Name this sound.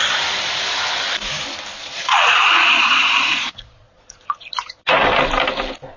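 pouring beans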